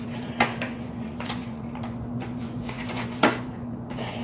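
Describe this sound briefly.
Crinkling and clicking of a pack of Sharpie markers being handled and picked at to get it open, in short scattered bursts, with a steady low hum underneath.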